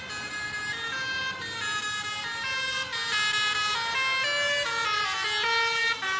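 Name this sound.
truck horn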